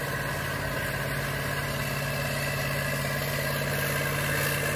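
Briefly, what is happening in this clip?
Road traffic on a hill climb: diesel trucks and cars driving past with their engines running.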